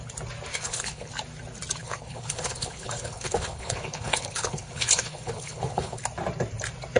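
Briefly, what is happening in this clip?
Seasoned water boiling in a large stainless steel stockpot, with irregular pops and splashes.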